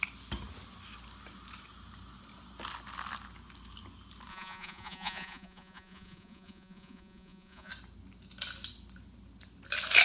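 Pepsi fizzing over ice in a glass, then sipped and swallowed close to the microphone: soft mouth clicks and swallows, with a loud gulp near the end.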